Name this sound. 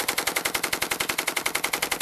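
machine gun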